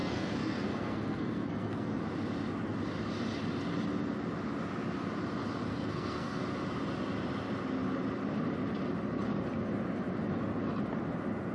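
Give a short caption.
Tractor-trailers driving past on a highway: steady engine and tyre rumble.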